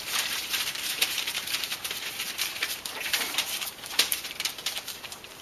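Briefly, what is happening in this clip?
French bulldog puppies' paws and claws scrabbling over spread newspaper: rustling and crinkling paper with many quick clicks and taps.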